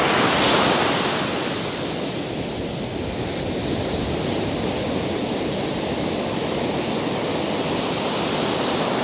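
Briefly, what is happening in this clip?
Atlantic surf breaking on a sandy beach.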